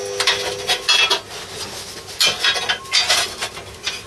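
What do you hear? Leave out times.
Stick (arc) welder tack-welding steel.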